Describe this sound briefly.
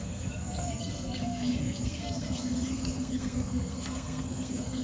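Outdoor ambience of many small birds chirping and twittering over a steady hiss.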